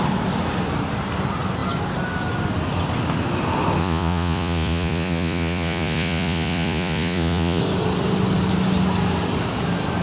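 Steady outdoor road-traffic noise, an even rumble with a low engine-like hum, and a sharp click near the end.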